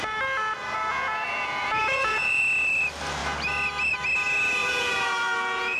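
Vehicle horns sounding in long and short blasts at several different pitches, overlapping one another, with a long high tone held for about a second at a time in the second half.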